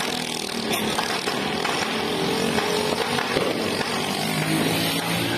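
A motorcycle engine running as the bike rides up the street, over steady background noise.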